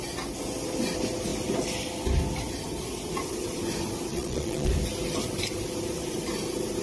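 Plastic cup production line machinery running: a steady airy hiss over a machine hum, with a low thud about every two and a half seconds.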